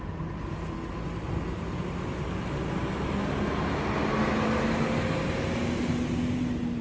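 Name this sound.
truck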